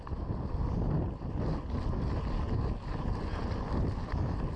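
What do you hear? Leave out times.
Wind buffeting the camera microphone on a mountain bike ridden along a gravel dirt road, with the tyres crunching over loose stones and the bike rattling over bumps.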